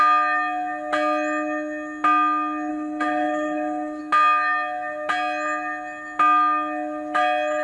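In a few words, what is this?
church bell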